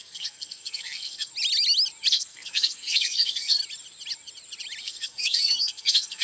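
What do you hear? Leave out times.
Wild ducks calling.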